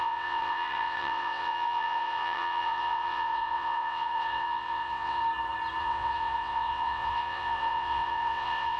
Villagonzalo Pedernales, Burgos, Spain - Bridge 001. Para puente, micrófonos de contacto, y viento
Contact microphones, a traffic bridge over a railway, and more wind you can shake a stick at. Listening to, and thinking about, the resonance of this other, inacessible space of sound induction.